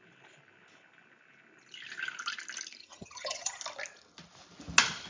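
Water splashing and pouring back into a plastic tub as a soaked wad of tissue paper is lifted out of it, then one sharp, loud wet splat about four and a half seconds in as the sodden wad hits a wall.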